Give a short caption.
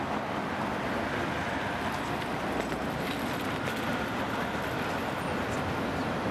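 City street traffic noise with a double-decker bus engine running, its low hum coming and going, and indistinct voices at times.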